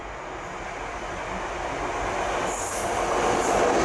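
Diesel freight locomotive hauling box wagons, its engine and wheel noise growing steadily louder as it approaches and passes close by. Two brief high-pitched wheel squeals come about three seconds in.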